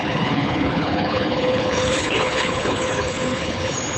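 City bus pulling up with its engine running steadily. About halfway through comes a short hiss of air with a sharp knock just after it.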